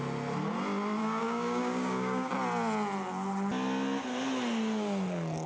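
Race car's engine revving hard under acceleration in a hill climb. Its pitch climbs, drops sharply at gear changes about two and three and a half seconds in, then falls away near the end.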